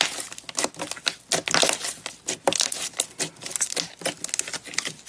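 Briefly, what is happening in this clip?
Hands squishing, pressing and stretching thick fluffy slime.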